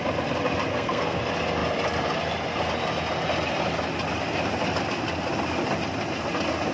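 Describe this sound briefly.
Rice combine harvester running steadily as it cuts standing rice: engine, cutter bar and threshing machinery make a dense, rhythmic clatter.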